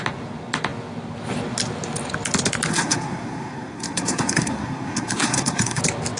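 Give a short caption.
Typing on a computer keyboard: a few scattered key clicks.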